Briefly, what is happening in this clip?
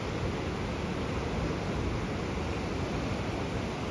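Ocean surf breaking and washing in, with wind buffeting the microphone as a low rumble.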